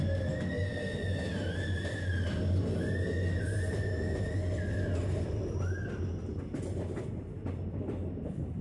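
Passenger train running on a curve: steady rumble of the coaches under a high, wavering squeal of the wheels on the rails lasting about five seconds, with one short squeal after it. Near the end, sharp clicks of the wheels over the rails.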